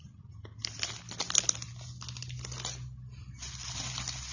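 Clear plastic packaging crinkling as it is handled, with a cluster of sharp crackles about one and a half seconds in. Near the end, a steadier rustling as a hand rummages inside a padded foil mailer envelope.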